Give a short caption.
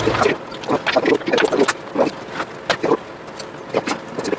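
Hands working a raw whole chicken on a plastic cutting board: irregular clicks, taps and handling noises as the meat is pulled and pressed from the bone.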